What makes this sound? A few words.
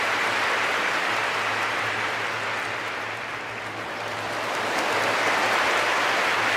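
crowd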